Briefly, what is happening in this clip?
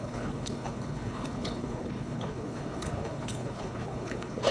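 A person eating close to the microphone: biting and chewing, with short clicks of a metal spoon against the bowls, over a steady low hum.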